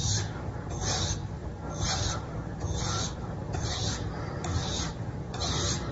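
Santoku kitchen knife edge drawn dry, without water, across a 25-micron diamond resin sharpening plate in trailing-edge strokes that set the bevel at the tip: a faint scraping hiss repeating about once a second.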